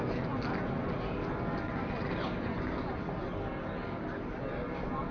Marienplatz, Munich, German - Church bells
In the Square, Church bells, A lot of tourists